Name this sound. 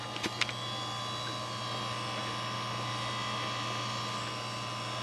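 desktop computer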